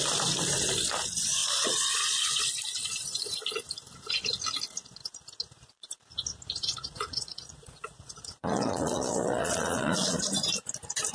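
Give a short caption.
Dried round scad (galunggong) frying in hot oil in a wok: a continuous sizzle with crackles.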